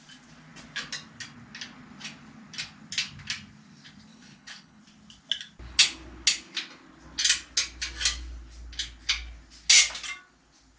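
Metal tools clinking and tapping on a bicycle's rear axle and fittings while the rear wheel is set back to tension the chain: irregular sharp metallic clicks, with two louder knocks about five and a half and nine and a half seconds in.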